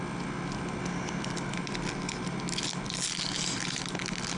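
Foil wrapper of a 2012 Topps football card pack crinkling and tearing as it is opened by hand, starting about one and a half seconds in and densest a second later, over a steady low hum.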